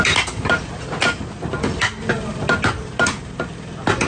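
Butcher's blades striking beef and a wooden chopping block: about a dozen sharp, irregular knocks, some coming in quick clusters.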